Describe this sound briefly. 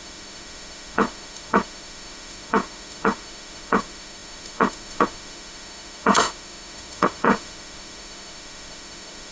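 Online chess move sounds.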